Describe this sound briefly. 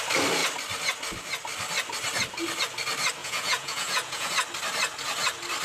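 Skoda Superb petrol engine cranked by its starter motor with the spark plugs out, for a wet compression test. It spins over fast in a steady, even rhythm of pulses without firing.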